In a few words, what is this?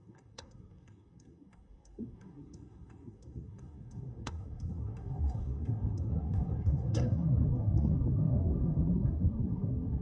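car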